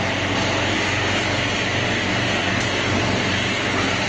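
Automatic packaging machine running in production: a loud, steady mechanical hum under an even hiss, with no pause or change.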